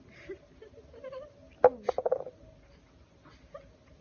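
A sharp click about two seconds in, then a short burst of high, squeaky, muffled giggling through closed lips from a girl whose mouth is full of water.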